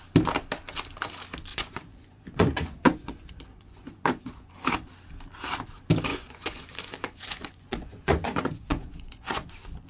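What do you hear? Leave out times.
Trading card pack wrappers being torn open and crinkled by hand.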